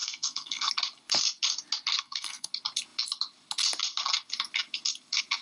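Fast typing on a computer keyboard: a dense run of key clicks with a couple of brief pauses.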